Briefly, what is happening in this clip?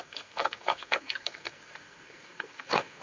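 Irregular small clicks and taps of hand work on a Citroën DS instrument cluster: small screws being undone with a screwdriver and the plastic and metal housing being handled, with two short pauses.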